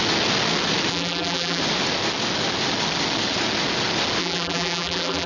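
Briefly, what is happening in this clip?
Steady, even hiss-like noise with no distinct knocks, clicks or tones.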